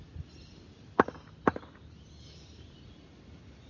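Two sharp knocks about half a second apart, from a cricket bat being tapped at the crease in a practice net.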